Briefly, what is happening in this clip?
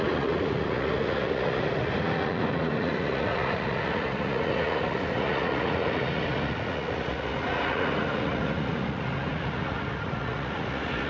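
Boeing 777-200LR's twin GE90 turbofan engines at takeoff thrust during the takeoff roll: a steady jet noise with no breaks.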